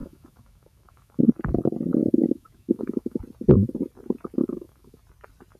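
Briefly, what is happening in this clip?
Bowel sounds from a person's large intestine.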